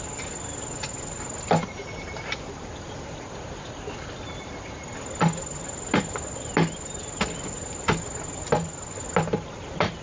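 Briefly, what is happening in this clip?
A wooden pole ramming soil into a post hole around a bamboo post.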